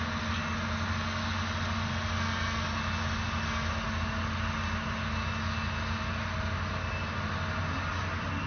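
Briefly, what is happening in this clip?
CAT 320D excavator's diesel engine running steadily under work, with about nine sharp metallic knocks and clanks spread through the first two-thirds.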